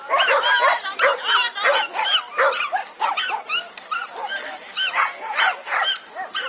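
A dog barking repeatedly in short, high, yapping barks, about two or three a second, which grow sparser near the end.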